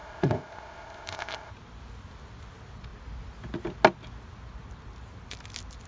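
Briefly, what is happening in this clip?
Hive tool and hive parts knocking and clicking as a beehive is worked open.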